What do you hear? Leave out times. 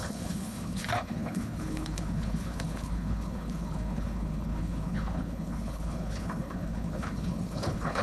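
JCB backhoe loader's diesel engine running steadily under load.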